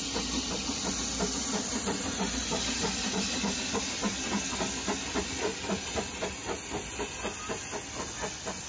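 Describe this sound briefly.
Two narrow-gauge steam locomotives, the Ffestiniog Railway England engine Welsh Pony piloting a green Hunslet, pulling away with a train.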